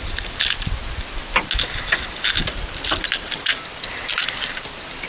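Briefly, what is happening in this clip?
Treble hooks and a hard plastic topwater lure clicking and rattling against a landing net's mesh while a hooked white bass is handled and worked free. Irregular small clicks and rustles.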